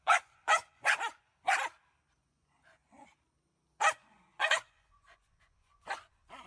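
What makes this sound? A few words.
dog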